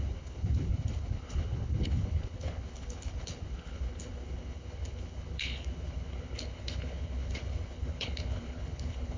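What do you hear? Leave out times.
Meltwater and rain dripping off the porch roof line, scattered drip taps over a steady low rumble of rain.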